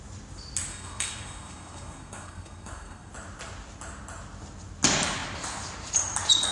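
Table tennis ball bouncing twice about half a second in, then a point starting near the end: sharp pings of the celluloid ball off bats and table, with brief high shoe squeaks on the sports floor over a sudden rise of hall noise.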